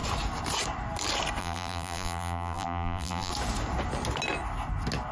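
Panini football trading cards handled by hand: cards sliding and scraping against each other, with sharp rustles about half a second in and again near the end.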